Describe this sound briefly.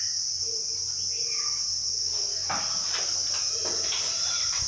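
Steady high trilling of crickets.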